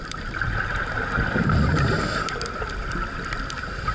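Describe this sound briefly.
Underwater sound picked up by a camera in a dive housing.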